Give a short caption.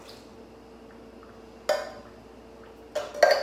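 Canned diced tomatoes tipped into a pot of broth with wet splashing.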